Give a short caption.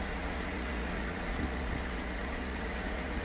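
Scania G490 truck's diesel engine running steadily with a hum from the Fassi F990 loader crane's hydraulics as the boom and jib are worked.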